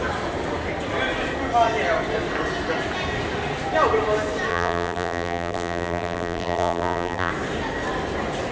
Podwale Grodzkie, Gdańsk, Polska - Underpass Near Train Station
Underpass near train station. Recorded with Sound Devices MixPre-6 II and Audio Technica BP 4025 inside Rycote BBG.
województwo pomorskie, Polska, 6 July 2022